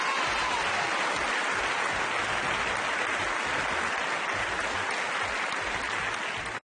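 Crowd applauding, a dense steady clapping that eases slightly and then cuts off suddenly near the end.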